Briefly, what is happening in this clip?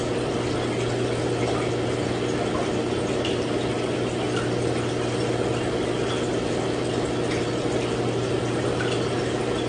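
Reef aquarium water circulating with its pump running: a steady low hum under constant trickling and bubbling water.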